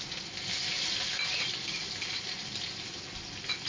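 Mustard seeds and curry leaves sizzling in hot oil in a kadhai: a steady hiss with small crackles and spits scattered through it.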